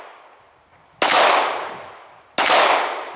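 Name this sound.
pistol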